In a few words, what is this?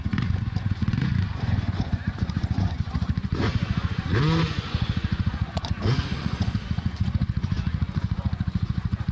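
dirt bike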